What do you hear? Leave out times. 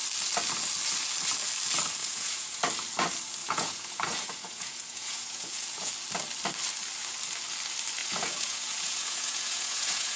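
Diced bologna, carrot, onion and jalapeño sizzling steadily in a nonstick frying pan.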